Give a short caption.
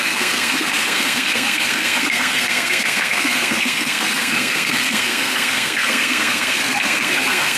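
Steady trickling, bubbling water in a plastic tub holding koi, a constant even wash of sound with a few small ticks.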